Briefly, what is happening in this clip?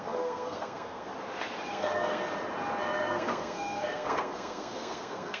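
Sotetsu 11000 series electric train with a Mitsubishi IGBT-VVVF inverter, heard from inside the car as it comes to a stop at a station.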